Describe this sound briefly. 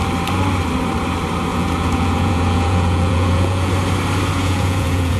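Hyundai 480LC-9S excavator's diesel engine running steadily under load, with a steady higher hydraulic whine above it as the bucket works through broken rock.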